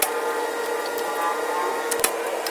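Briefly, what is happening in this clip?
Pneumatic finish nailer firing about a dozen times into brickmold trim: sharp single cracks at irregular intervals.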